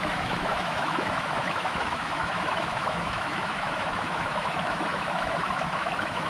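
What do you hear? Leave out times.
A small stream running steadily, a constant even rush of water.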